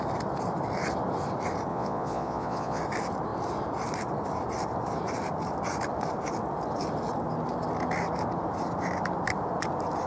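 Knife blade shaving curls down a wooden stick to make a feather stick: a run of short, repeated scraping strokes, with a few sharper clicks near the end.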